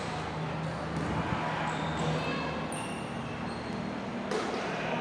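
Sound of a netball match on an indoor court: short high squeaks of shoes on the court floor and a few sharp thuds of the ball, over a steady murmur of voices in the hall.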